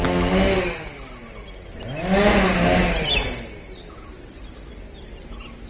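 A flying insect buzzing close past the microphone twice, its hum bending up and down in pitch, the second pass a little after two seconds in. After that come faint scattered bird chirps.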